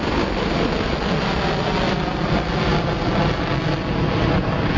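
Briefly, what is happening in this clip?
Missile launch.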